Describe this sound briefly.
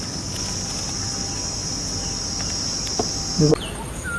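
Outdoor ambience.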